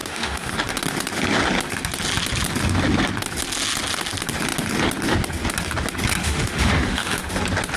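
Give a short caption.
Aerial fireworks display: a continuous barrage of shell bursts and dense crackling.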